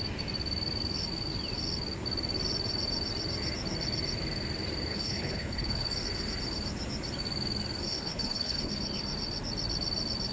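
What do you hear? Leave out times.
Insects trilling steadily in a high, pulsing chirp over a low rushing background.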